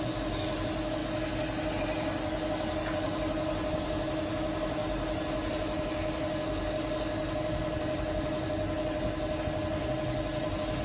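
Laser cutting machine running while it cuts a sheet: a steady machine hum with a constant hiss, unchanging throughout.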